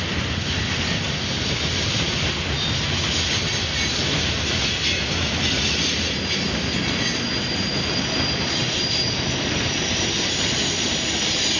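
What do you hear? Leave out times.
Freight cars of a Norfolk Southern manifest train rolling over rail diamonds.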